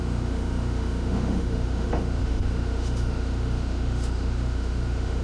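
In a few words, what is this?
air compressor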